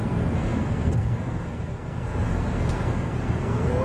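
Taxi cabin noise on an open road: the steady low rumble of engine and tyres, with a short rising-and-falling tone near the end.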